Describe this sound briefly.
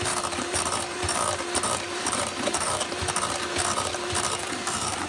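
Electric hand mixer running steadily with a constant whine, its wire beaters creaming butter and brown sugar and rattling against a stainless steel bowl.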